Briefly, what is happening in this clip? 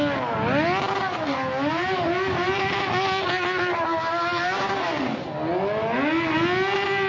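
Sport motorcycle engine revving hard through a burnout, held at high revs with several quick drops and climbs in pitch while the rear tyre spins on the asphalt. The sound starts abruptly.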